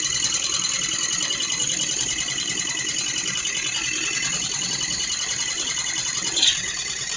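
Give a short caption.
Retrol R01 1/12-scale Rider Ericsson hot air engine running very fast, its small crank and linkages making a rapid, even mechanical clatter.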